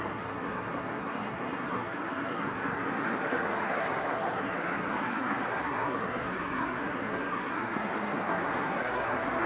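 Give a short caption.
Steady road traffic noise from cars passing on a road.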